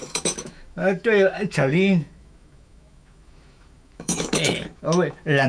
Stari Grad, old crafts - the oldest shoemaker in town
Mice Cesareo in his workshop, demonstrating his tools
Croatia, 28 August